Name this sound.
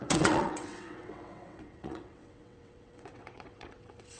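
heat press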